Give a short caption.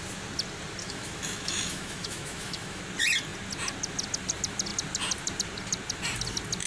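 Cockatiel chicks begging while being fed by their mother.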